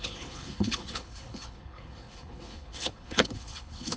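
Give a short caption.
Golden retriever rolling and wriggling on its back on wooden deck boards.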